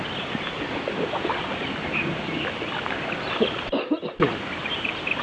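Kayak paddles dipping and splashing in calm creek water, with small birds chirping in the background. The sound briefly dips about three and a half seconds in.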